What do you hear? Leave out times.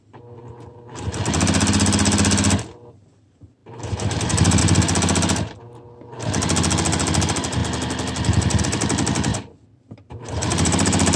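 Juki TL2200QVP Mini sewing machine stitching fast in free-motion quilting, running in eight spurts that start and stop.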